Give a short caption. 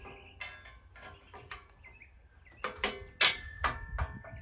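Steel pin and grapple cylinder mount clinking and knocking as the pin is worked back into place by hand.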